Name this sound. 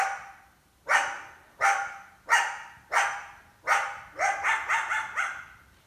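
coyote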